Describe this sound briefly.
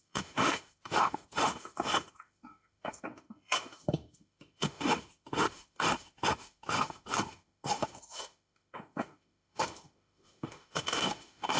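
Copra (coconut meat) being pried out of a coconut half-shell by hand: quick runs of short cracking and scraping strokes, broken by brief pauses.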